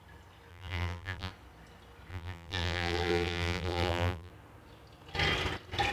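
Hands sloshing and stirring liquid indigo vat dye in a small pot: a short splash about a second in, a longer churning stretch from about three to four seconds, and another splash near the end.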